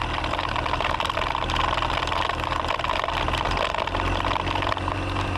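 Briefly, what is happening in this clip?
BMW R 1200 GSA's boxer-twin engine pulling the bike up a steep gravel track, heard from a camera mounted on the motorcycle.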